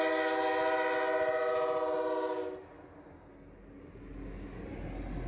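Alaska Railroad EMD SD70MAC diesel locomotive's air horn sounding a steady, loud multi-note chord for almost three seconds, then cutting off sharply. A low rumble of the passing train builds after it.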